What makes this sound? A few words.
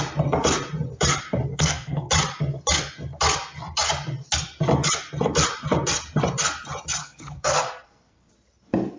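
hand plane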